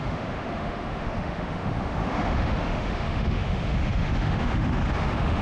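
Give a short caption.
Wind buffeting the microphone.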